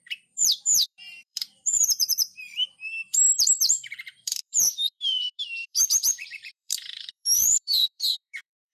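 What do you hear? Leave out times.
Male sulingan gunung (a blue-and-orange flycatcher) singing hard, with a near-continuous run of varied high whistles, quick trills and sharp chips, broken only by brief pauses.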